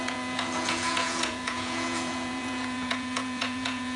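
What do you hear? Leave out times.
Wooden mallet tapping a carving chisel into hardwood.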